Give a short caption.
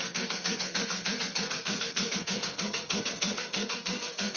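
Lawnmower engine converted to a steam engine, running on compressed air, knocking with each stroke in a quick, even beat that slowly gets slower and quieter.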